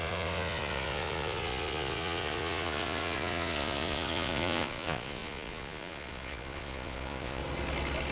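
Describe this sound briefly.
John Deere farm tractor's diesel engine at full power pulling a weight-transfer sled.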